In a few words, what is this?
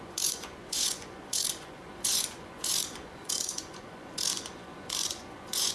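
ratchet wrench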